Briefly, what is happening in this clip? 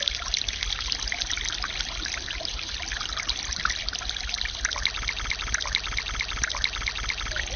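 Mountain-stream water splashing and pouring over a small waterfall: a steady, even rush dotted with constant small splashes.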